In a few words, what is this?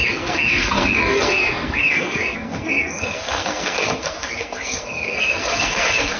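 water pouring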